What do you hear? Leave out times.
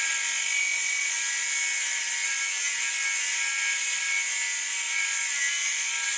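Angle grinder running at a steady pitch while its abrasive disc cuts into a stuck steel bearing on a washing-machine transmission shaft: a continuous motor whine under loud grinding noise.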